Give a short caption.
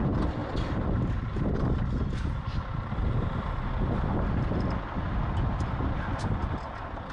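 Scania R580 truck's V8 diesel engine running at low speed while the truck manoeuvres, with a few short hisses of compressed air.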